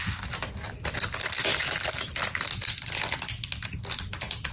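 Foil wrapper of a Pokémon booster pack crinkling as it is handled and torn open by hand: a dense run of small, sharp crackles.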